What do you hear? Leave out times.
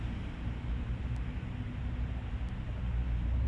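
Wind buffeting the microphone.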